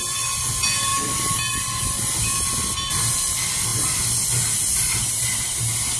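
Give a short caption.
Steam locomotive moving slowly under steam, with a steady hiss of escaping steam.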